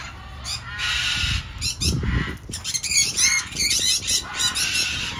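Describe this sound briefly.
Parrots squawking and screeching, many harsh calls in quick succession.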